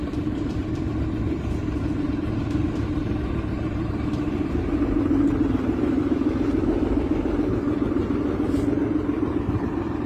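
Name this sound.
tractor engine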